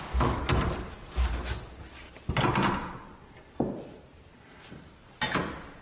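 Hands scuffing and pushing on a truck tire's rubber sidewall while a bead breaker presses on a bead that is still stuck. The sound is a few irregular rubbing scrapes with one sharp knock about three seconds in.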